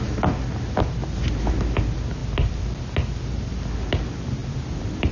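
A stylus tip tapping on a tablet's glass screen: about ten sharp, irregular clicks, the loudest about three-quarters of half a second in.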